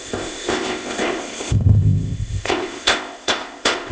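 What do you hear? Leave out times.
Body hammer striking a thin-gauge sheet-steel patch panel against a dolly.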